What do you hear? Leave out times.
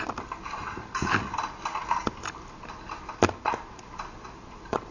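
Plastic Littlest Pet Shop figures and a small toy pie being handled by hand, knocking and clicking against a plastic toy block in scattered, irregular taps.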